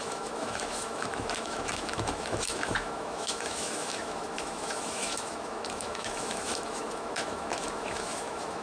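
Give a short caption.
Scattered small clicks and soft taps of food and utensils being handled during muffin preparation, over a faint steady hum.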